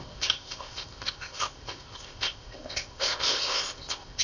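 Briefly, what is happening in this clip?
Close-up eating sounds: chewing and lip-smacking on braised meat and rice, with many short wet clicks and a few louder sucking stretches.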